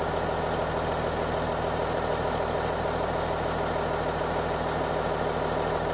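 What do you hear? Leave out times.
Military 5-ton truck's diesel engine idling steadily.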